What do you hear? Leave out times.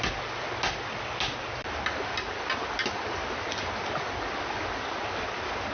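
A stream rushes steadily. Over it come runs of sharp chopping strikes of a hand tool on wood, a few single ones first.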